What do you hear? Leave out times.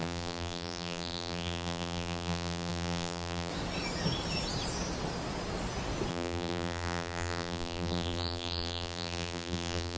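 Forest ambience.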